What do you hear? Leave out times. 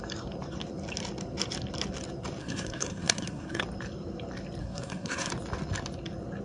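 A cat chewing dry kibble: faint, irregular crunches and clicks.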